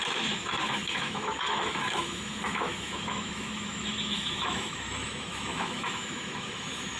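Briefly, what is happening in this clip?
JCB backhoe loader's diesel engine running steadily as the backhoe digs.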